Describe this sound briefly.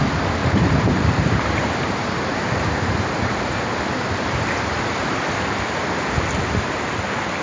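Surf on a flat sandy beach.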